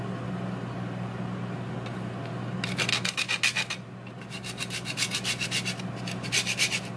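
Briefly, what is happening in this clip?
Hard Parmesan cheese being grated on a metal grater: a dry rasp of quick, even strokes.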